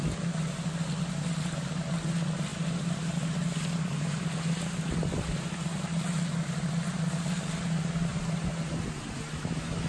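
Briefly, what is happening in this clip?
Boat's outboard motor running steadily under way upstream, with water rushing past the hull and wind on the microphone.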